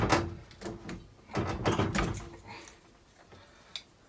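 Plastic and metal parts of a Baxi Neta Tec combi boiler's pump housing scraping and clattering in three short bouts as the automatic air vent is worked loose with a driver, then a single sharp click near the end.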